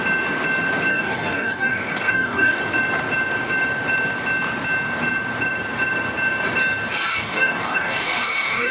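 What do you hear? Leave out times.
Double-stack intermodal freight cars rolling past at close range, a continuous rumble and clatter of steel wheels on rail, with a steady high-pitched wheel squeal held throughout.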